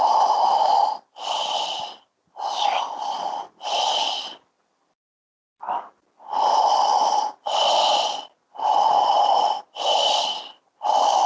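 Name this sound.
breathing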